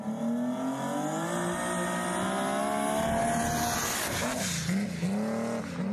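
Audi-engined dragster accelerating down the drag strip. Its engine note climbs in pitch for about three seconds as it closes in and passes, loudest about four seconds in, then dips in pitch a few times as it runs away.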